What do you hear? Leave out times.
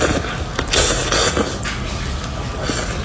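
Close-up eating of chicken drumsticks: meat torn from the bone, bitten and chewed.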